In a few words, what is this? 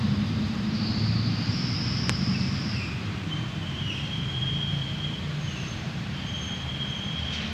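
traffic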